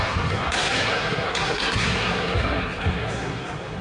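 Indistinct players' voices and several sharp ball thumps, echoing around a sports hall.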